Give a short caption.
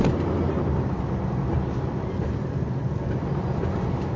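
Detroit Diesel Series 60 inline-six diesel of an MCI D4000 coach, heard from on board.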